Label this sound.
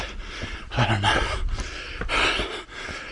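footsteps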